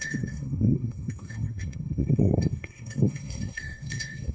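Goats eating out of a metal cup held to them over a fence: irregular munching and nuzzling noises, with light metallic clinks and ringing as their muzzles knock the cup.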